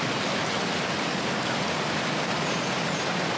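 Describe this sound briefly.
Steady rain, an even, unbroken hiss of falling rain.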